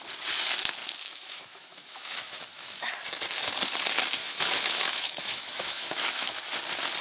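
Plastic bubble wrap and air-cushion packing being handled and pulled about, crinkling and crackling without a break.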